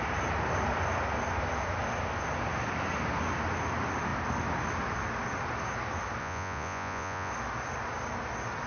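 A cricket chirping, a thin high note repeated evenly several times a second, over a steady outdoor hiss and low rumble.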